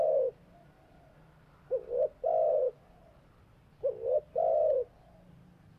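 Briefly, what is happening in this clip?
Spotted dove (tekukur) cooing.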